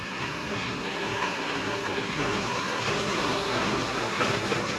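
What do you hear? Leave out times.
John Deere 6215R tractor's six-cylinder diesel running under load as it pulls a John Deere 1433 large square baler, which is picking up and baling hay.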